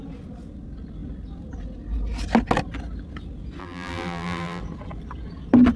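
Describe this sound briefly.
Hands crumbling and crushing dry red clay lumps in a plastic tub.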